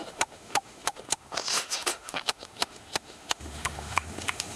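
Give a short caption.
Wet chewing and lip-smacking clicks of a boy eating cooked squid.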